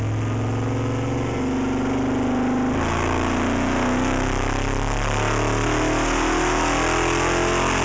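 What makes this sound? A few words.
car engine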